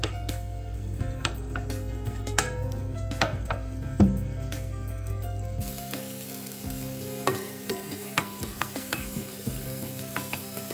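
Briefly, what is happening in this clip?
Sliced onions frying in oil in a black nonstick wok, stirred with a nylon spatula that scrapes and taps the pan in scattered clicks.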